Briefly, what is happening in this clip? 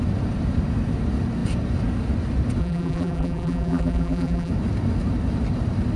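Steady in-flight cabin noise of an Airbus A350-941 on final approach: a low, even rumble of airflow and its Rolls-Royce Trent XWB-84 engines heard from a window seat.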